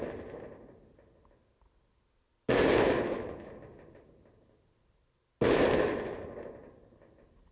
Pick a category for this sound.
Sound effects > Objects / House appliances